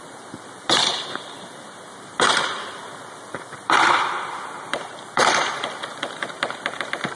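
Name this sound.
tree chopping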